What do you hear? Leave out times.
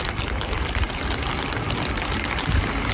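Rain falling, with many small drops ticking on nearby surfaces over a steady hiss.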